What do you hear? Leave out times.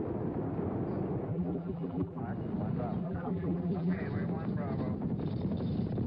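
Saturn V's five F-1 first-stage engines heard from the ground during the climb, a loud, steady low rumble.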